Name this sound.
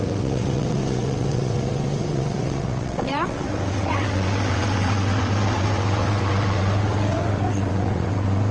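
lawn mower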